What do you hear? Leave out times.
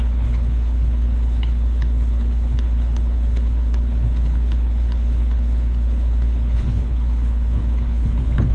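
Light clicks and taps of banana jacks being pushed and fitted into a plastic ammo-box lid by hand, over a steady low hum.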